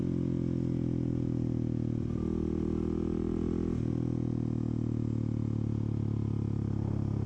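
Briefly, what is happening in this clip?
2022 Kawasaki KLX300SM's single-cylinder four-stroke engine running under way. Its pitch glides up and down with the throttle through the bends and jumps abruptly several times.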